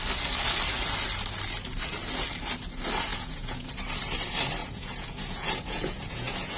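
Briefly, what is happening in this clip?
Thin plastic bag crinkling and adhesive tape being pulled and torn off its roll, in an irregular run of short rustles and rips.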